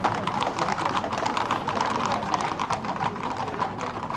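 Many hooves clattering on a paved street as a close pack of Camargue horses, with bulls among them, moves along: a rapid, irregular patter of hoof strikes.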